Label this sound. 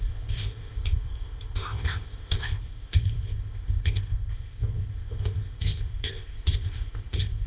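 wok stirring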